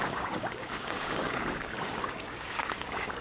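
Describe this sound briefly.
Dense grass and weeds rustling steadily as something pushes through them.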